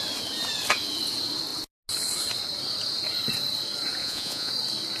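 Crickets singing in a steady, unbroken high trill, with one sharp click about half a second in and a brief cut-out of all sound about one and a half seconds in.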